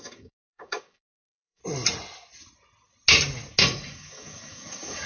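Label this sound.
hammer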